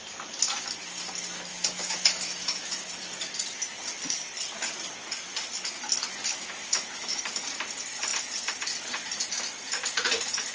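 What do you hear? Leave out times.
A K'nex ball machine running: plastic balls clicking, clacking and rattling along plastic tracks and through lifts in many irregular clicks.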